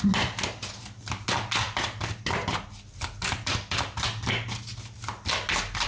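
Tarot deck shuffled between the hands: a quick, uneven run of soft card clicks, several a second, with a short lull about two and a half seconds in.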